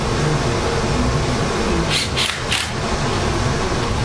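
Cordless drill with a long socket extension running a bolt on a Ford V8's intake, in three short trigger bursts about two seconds in. A steady low rumble runs underneath.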